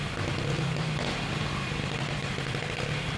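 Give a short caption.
Trials motorcycle engine running at low revs, the throttle opened and closed in short blips so the engine note keeps rising and falling, with sharp cracks and clatter mixed in as the bike works over rocks and roots.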